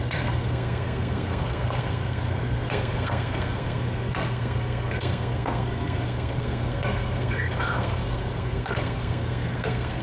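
Wooden spoon stirring okra and bell pepper pieces through thick gravy in a pot, with irregular light knocks of the spoon against the pot about once a second. A low steady hum runs underneath.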